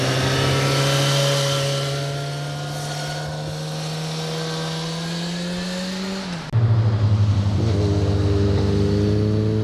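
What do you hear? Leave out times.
Several motorcycles in turn riding through a hairpin bend, their engines running under throttle with the pitch rising slowly as they pull out of the corner.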